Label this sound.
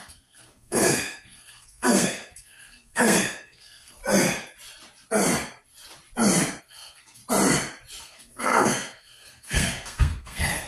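breathing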